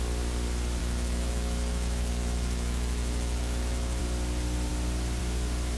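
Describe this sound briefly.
Steady low electrical mains hum with a ladder of buzzy overtones over constant hiss; no other sound.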